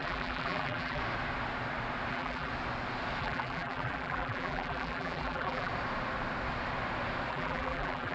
Fairfax, Lee Jackson Memorial Hwy, Road traffic
USA, Virginia, highway, road traffic, binaural